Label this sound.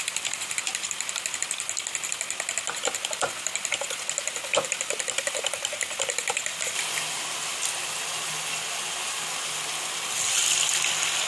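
egg whisking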